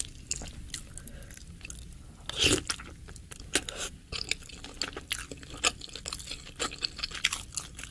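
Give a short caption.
Close-miked eating sounds: moist chewing and biting of meatballs in spicy broth, with wet liquid sounds and utensil scrapes, and a few louder bursts.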